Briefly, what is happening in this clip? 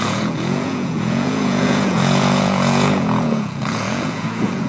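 Can-Am Renegade 800 XXC ATV's V-twin engine coming closer from a distance and growing steadily louder.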